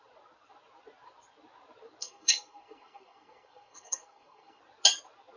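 Kitchen knife cutting through a roti on a wooden board, tracing around an upturned mixer jar: a few short, sharp scraping clicks, the loudest about halfway through and near the end.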